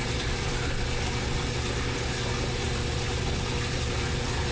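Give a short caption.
Steady low mechanical hum with a hiss of running water: the aquaponics system's water running into the flood-and-drain grow bed while it fills toward the standpipe's siphon point. There are two faint ticks along the way.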